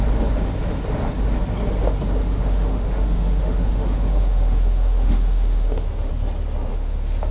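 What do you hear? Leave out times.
Heavy truck engine running with a steady low rumble.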